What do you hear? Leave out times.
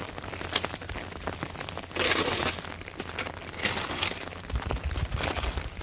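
Shovel blade scraping and scooping wet, gravelly mud.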